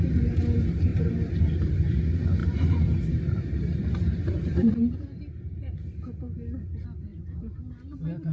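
Indistinct talking over a loud low rumble, which drops off suddenly about five seconds in, leaving quieter voices.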